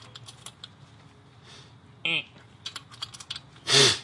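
Ratchet wrench clicking in short irregular runs as the go-kart engine's cylinder-head bolts are tightened. A bird gives one short falling call about two seconds in, and a brief louder sound comes near the end.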